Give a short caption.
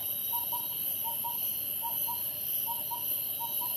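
Borneo tropical rainforest ambience: a continuous high insect drone at two pitches, typical of cicadas and crickets.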